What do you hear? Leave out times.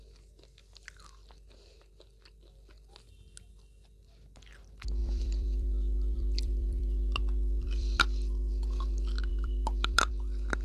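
Close-miked biting and chewing of a brittle white chalk-like slab: many sharp crunches and snaps.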